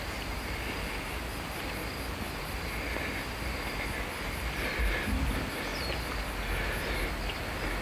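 Insects chirping in a high, rapid, evenly pulsed trill over a faint outdoor hush, with a soft low thump about four and a half seconds in.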